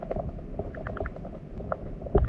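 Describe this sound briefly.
Flowing stream water heard underwater: faint, irregular clicks and crackles over a low rumble.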